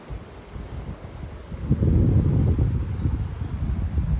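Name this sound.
shotgun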